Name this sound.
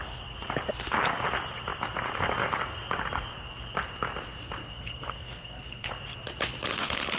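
firework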